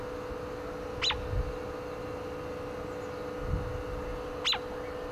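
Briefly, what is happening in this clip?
American robin giving short, sharp chirps, each falling steeply in pitch.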